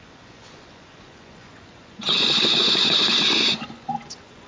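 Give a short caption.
Glass dab rig bubbling with a hiss as a hit is drawn through its water.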